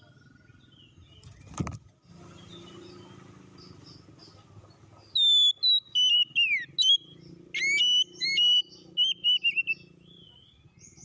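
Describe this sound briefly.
Oriental magpie-robin singing in loud phrases of short, sharp whistled notes that sweep up and down.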